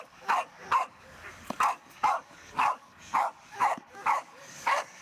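A dog barking repeatedly in short, sharp barks, about two a second, at a helper who is provoking it in protection training.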